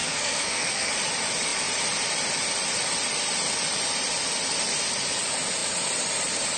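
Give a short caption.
A waterfall on a small river, with water pouring over rock ledges into a pool, gives a loud, steady rushing.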